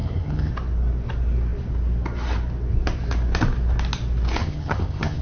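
Plastic wrapping on a box of trading cards crinkling and tearing as the box is unwrapped and opened, a run of sharp crackles through the middle.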